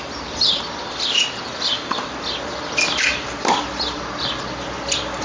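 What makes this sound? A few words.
tennis ball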